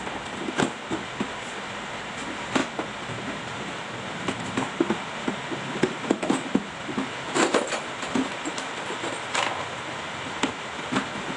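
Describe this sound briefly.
Irregular knocks, clicks and clatter of a hard plastic under-seat storage bucket on a Honda BeAT scooter being handled and fitted back into the frame, over a steady background noise.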